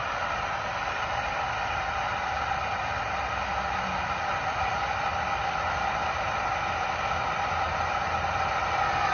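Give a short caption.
Drummond one-horsepower shallow well jet pump running steadily with an electric motor whir, building water pressure in the system.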